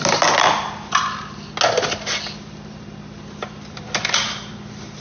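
Plastic clicks and knocks as a small kitchen mini chopper is loaded with green bell pepper pieces and its lid pressed down. The knocks come in small clusters, with a low steady hum underneath.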